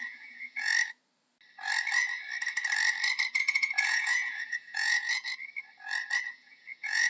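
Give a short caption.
Frog croaking.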